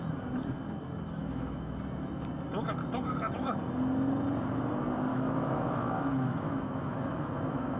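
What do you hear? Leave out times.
Car engine and tyre noise heard from inside the cabin while driving on the highway.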